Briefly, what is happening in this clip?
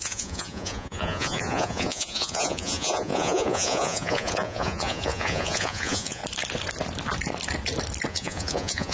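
Close crackling and snapping of a red shrimp's shell being pulled apart by hand, in clusters.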